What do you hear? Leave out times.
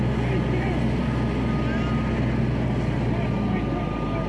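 Fire engine's engine running steadily at the scene, a loud constant drone, with a siren sounding over it.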